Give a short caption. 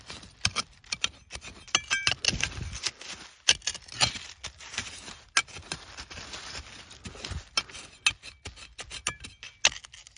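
Metal hand trowel digging into soil and dry leaf litter: irregular sharp scrapes and clinks as the blade works into the ground and strikes stone.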